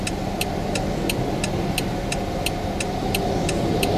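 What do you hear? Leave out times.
Highway traffic passing.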